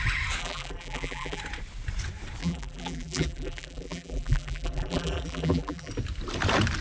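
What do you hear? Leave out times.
Wind buffeting the microphone and water lapping against a fishing kayak's hull, an irregular low rumble with scattered knocks and rattles of fishing gear as the rod is reeled and worked.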